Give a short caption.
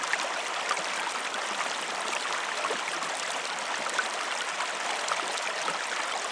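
Creek water running steadily, an even rush with small gurgles and no pauses.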